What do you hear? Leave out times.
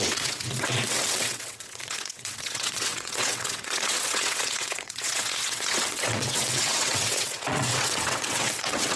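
Plastic parcel packaging crinkling and crackling as it is handled and opened, in irregular bursts of rustling.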